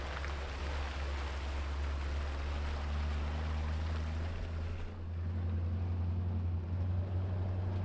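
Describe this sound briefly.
Recovery truck driving off-road in four-wheel drive with its hubs locked in, the engine giving a steady low drone.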